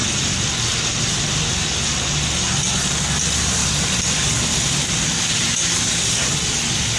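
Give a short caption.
Pointed gourd and potato pieces sizzling as they fry in a steel kadai, with a steady low rumble underneath.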